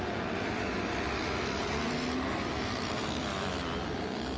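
A field of sport motorcycles pulling away from a standing race start, many engines revving at once with overlapping rising pitches.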